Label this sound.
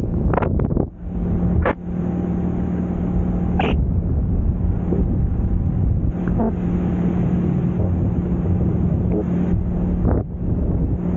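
wind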